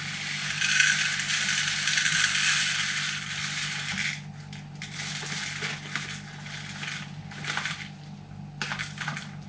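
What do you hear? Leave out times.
Small plastic bag crinkling as it is opened and handled.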